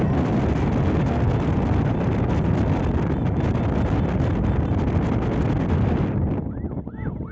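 Heavy wind noise rumbling on the microphone, cutting off suddenly about six and a half seconds in. Then a vehicle siren starts, on a fast yelp that rises and falls a little more than twice a second.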